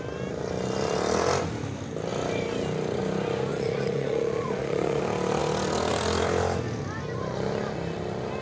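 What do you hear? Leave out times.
Roadside street noise: passing vehicles and horns, with voices in the background.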